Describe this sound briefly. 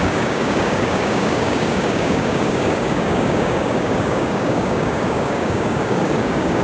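Ocean surf breaking and washing up a flat beach, an even, steady rush of water without separate crashes.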